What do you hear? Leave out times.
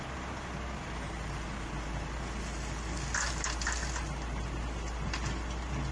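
Cat 966 wheel loader's diesel engine working, its low rumble rising and falling as the machine drives back and forth and lifts its bucket. Loose stone and earth spill from the bucket into a steel truck bed.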